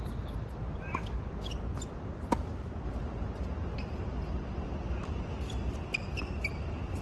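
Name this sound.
tennis ball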